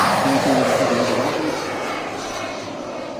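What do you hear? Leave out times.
Scale model Pilatus PC-21's small turboprop engine at take-off power, a high turbine whine over the rush of the propeller.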